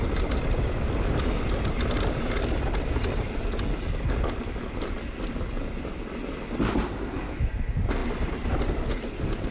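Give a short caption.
Mountain bike riding fast down a dirt jump trail, heard from a camera on the bike: tyres on packed dirt and gravel, wind on the microphone, and a constant rattle of chain and frame.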